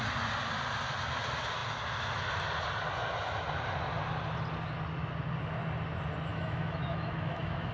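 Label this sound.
airliner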